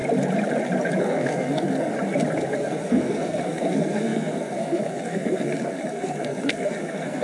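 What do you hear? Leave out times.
Underwater ambience picked up by a GoPro in its waterproof housing: a steady, muffled rushing noise with faint scattered clicks.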